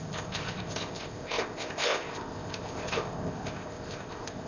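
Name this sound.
hand tools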